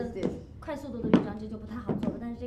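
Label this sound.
footsteps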